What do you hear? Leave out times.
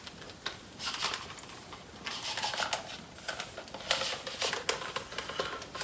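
Plastic cable-trunking cover being slid up the wall and pressed into place over the cables: faint scraping and rubbing, with scattered clicks and knocks.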